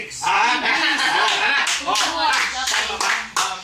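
Several people's voices overlapping, called out during a group guessing game, with a few sharp handclaps in the second half.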